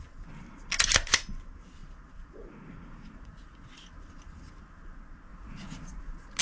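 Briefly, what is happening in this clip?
A Glock pistol with a mounted weapon light being handled, its parts giving sharp mechanical clicks and clacks in three short bursts.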